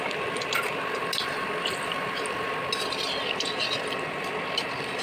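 Batter-coated tomato halves deep-frying in hot oil in an iron kadhai: a steady sizzle with scattered pops and crackles, and a few sharp clicks.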